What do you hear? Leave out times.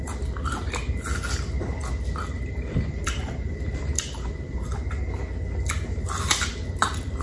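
Close-miked eating sounds of a person biting and chewing Indian mango slices: irregular clicks and mouth smacks throughout, over a steady low hum.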